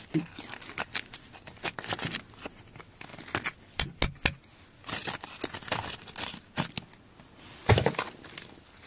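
Metal prying tool scraping and digging into crumbly dry clay, with bits breaking off, in irregular scratchy strokes. A couple of louder scrapes come around the middle, and the loudest comes toward the end.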